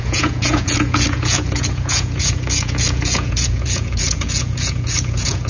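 Worm-drive hose clamp being loosened with a nut driver: a steady run of clicks, about four a second, as the clamp screw turns.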